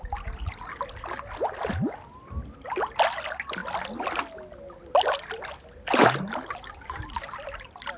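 Shallow seawater sloshing and gurgling close to the microphone as a hand moves through it, with sharper splashes about two and a half, four and a half and five and a half seconds in.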